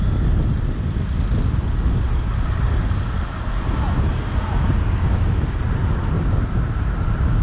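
Wind buffeting the microphone and road noise from a car driving in city traffic. The rumble is loud and steady, and a few faint higher tones drift through it.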